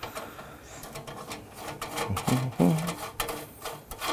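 Hand screwdriver turning a screw into the stainless-steel cup-riser panel of an espresso machine's housing: faint, irregular clicks and scrapes of metal on metal.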